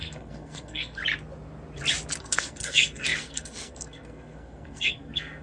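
Budgerigars chirping and chattering in short, high calls, busiest from about one and a half to three seconds in.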